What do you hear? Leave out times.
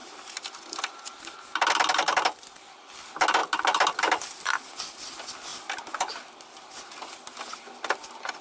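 Hand ratchet clicking in quick runs, with metal tool clatter, as a 13 mm anti-roll bar mount bolt under a BMW E46 is undone.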